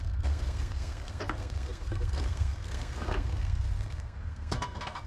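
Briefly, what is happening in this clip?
Empty aluminium drink cans and bottles clinking and clattering as they are handled and tossed onto a pile of cans, in many short, irregular knocks.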